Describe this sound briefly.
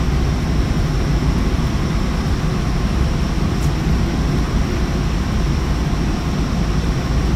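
Steady low rumble and rush of a Sounder commuter train running at speed, heard from inside a Bombardier bilevel cab car, as it passes close alongside a freight train on the next track.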